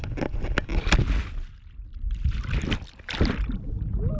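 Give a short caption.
A person plunging into the sea with a splash.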